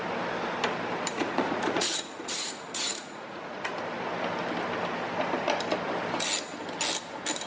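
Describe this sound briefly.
Ratcheting screwdriver backing out the door lock's retaining screws on the edge of a car door.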